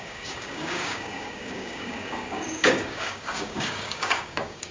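A faint steady high whine in the elevator cab. About three seconds in comes a sharp click, then several lighter clicks and rattles as a hand tries the latch of a small cabinet door in the car's operating panel, a door that does not open.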